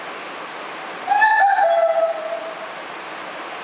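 A person blowing their nose hard into a handkerchief, giving one loud honk of about a second and a half that starts a little over a second in and drops slightly in pitch partway through.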